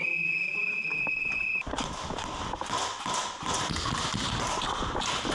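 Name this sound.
footsteps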